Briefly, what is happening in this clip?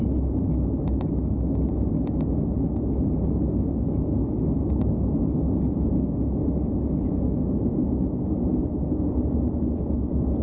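Inside the cabin of a Bombardier Dash 8 Q400, the turboprop engines and six-blade propellers make a loud, steady, low drone as the airliner rolls along the ground after landing.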